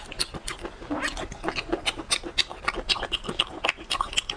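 Close-miked wet eating sounds of sea snails being pulled apart and sucked from the shell: sticky smacking and sucking with many short wet clicks.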